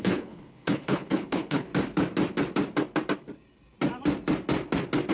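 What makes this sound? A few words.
hammer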